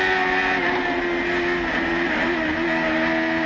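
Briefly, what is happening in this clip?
BMW S1000RR inline-four motorcycle engine in a Fiat 500 hillclimb prototype, heard from inside the cockpit, running hard at high revs with the pitch climbing slowly and jumping in a few sudden steps.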